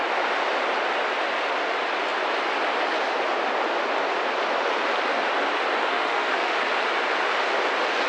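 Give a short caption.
Sea surf breaking and washing up a sandy beach, heard as a steady rushing hiss of waves.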